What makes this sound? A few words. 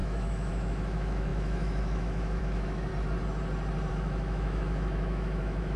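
tractor engine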